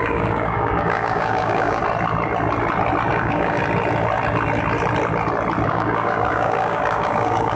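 Helicopter turbine and rotor noise heard from inside the cabin at an open door: a loud, steady drone that does not let up.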